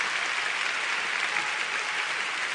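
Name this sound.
crowd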